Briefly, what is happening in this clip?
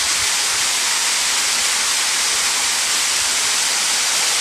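Water pouring down a stepped rock cascade into a pond: a steady rushing splash.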